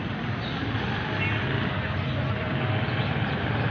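Steady outdoor background noise with faint, indistinct distant voices and a low hum.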